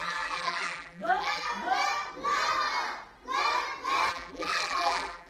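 Young children's voices calling out together in chorus, one group call about every second, each rising and falling in pitch, as a class chants after its teacher.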